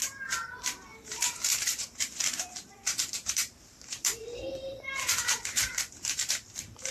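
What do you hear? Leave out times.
Plastic Rubik's cube being twisted by hand.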